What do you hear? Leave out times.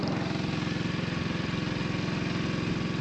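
1932 Norton 16H's 500cc side-valve single-cylinder engine running steadily as the motorcycle is ridden along at a steady pace.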